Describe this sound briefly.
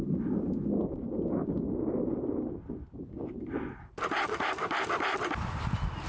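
A bee smoker being lit: its bellows puffing air in repeated strokes while dry fuel is packed in.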